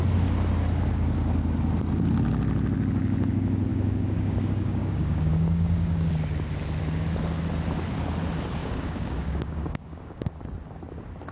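Blizzard wind buffeting the microphone, with a vehicle engine running low and steady underneath. About nine and a half seconds in there is a click and the noise suddenly drops.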